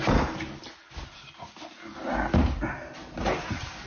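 Cardboard box being handled and its lid flap opened: a few sharp knocks and thuds of cardboard, the loudest just after the start and another about two and a half seconds in, with light rustling between them.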